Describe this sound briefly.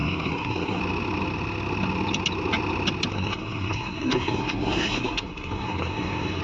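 JCB 3DX backhoe loader's diesel engine running steadily under load, with a steady high whine.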